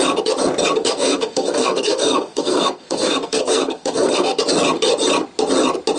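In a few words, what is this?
file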